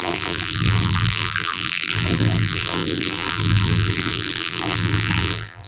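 Vegetable soup boiling hard in a steel pot, a steady hissing, bubbling rush, while a perforated steel skimmer stirs it. The sound drops away about five seconds in.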